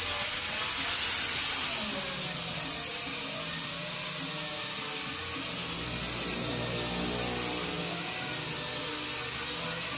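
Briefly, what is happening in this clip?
Electric hand grinder fitted with a sanding disc, running steadily as it sands the flat top of a teak cabinet. Its high motor whine wavers in pitch as the pad is pressed and moved over the wood.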